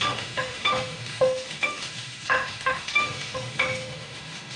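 Wooden spatula stirring garlic in a stainless steel pan, knocking against the metal about twice a second so that the pan rings briefly after each knock, over a faint sizzle of sautéing.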